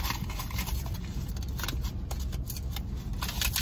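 Small plastic chapsticks being unwrapped and handled, giving scattered clicks and crinkles over a low steady rumble.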